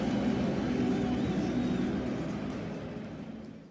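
Large football stadium crowd roaring, with chanting running through the noise, fading out over the last second and a half.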